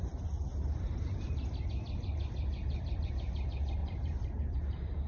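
Outdoor ambience: a steady low wind rumble on the microphone, with a fast, high-pitched chirping trill in the background lasting about three seconds in the middle.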